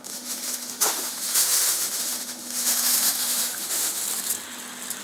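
A large clear plastic oven roasting bag crinkling and rustling as it is handled, starting with a sharp crackle about half a second in, over a steady hum.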